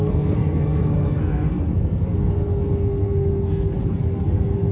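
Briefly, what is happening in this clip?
Airbus A320 cabin noise during descent, heard from a seat over the wing: a steady loud rumble of the jet engines and rushing air.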